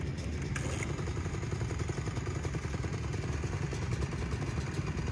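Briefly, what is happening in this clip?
Dirt bike engine idling.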